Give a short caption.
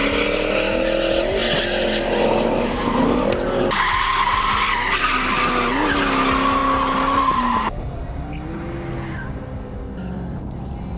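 Drift cars sliding through a course: engines revving up and down sharply as the drivers work the throttle, over the hiss and squeal of spinning tyres.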